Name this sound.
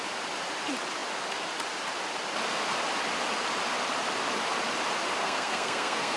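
stream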